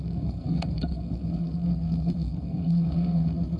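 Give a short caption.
Bicycle tyres rolling over a gravel trail, heard through a handlebar-mounted camera as a steady low rumble. Sharp clicks and knocks come from bumps several times.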